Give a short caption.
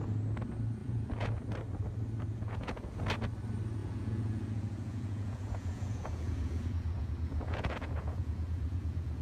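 Pilot boat's engines running steadily under way, a deep, constant drone mixed with rushing water and wind on the microphone.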